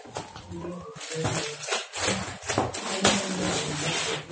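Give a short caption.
Scissors cutting through a plastic courier mailer bag, with the plastic crinkling and rustling in irregular snips and crackles.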